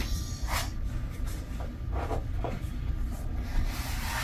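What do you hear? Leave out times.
A grooming brush stroked through a Jindo dog's coat.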